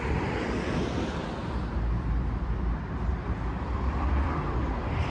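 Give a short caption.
Street traffic: cars passing on the road, their tyre and engine noise swelling and fading several times.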